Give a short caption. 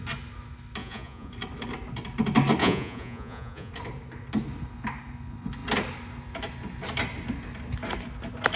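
Irregular metallic clicks and clinks of a hand wrench on the door hinge bolts of a Peterbilt 379 cab door as they are tightened.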